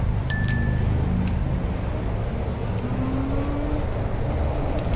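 Bicycle rolling along a paved trail with a steady low rumble, and sharp metallic clicks about half a second in, one with a brief ring, plus a few more near the end, as the bike jolts over cracks in the pavement.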